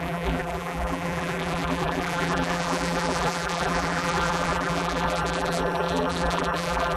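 A passing road vehicle: its noise swells to a peak in the middle and fades again, over wind on the microphone.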